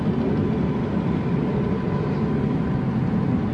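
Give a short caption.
Jet warplanes flying high overhead: a steady, unbroken low rumble.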